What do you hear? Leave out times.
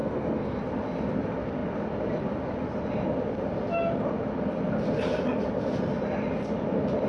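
Interior running noise of an ЭПг (Stadler FLIRT) electric multiple unit travelling at speed: a steady, even rumble and rush of wheels and motors.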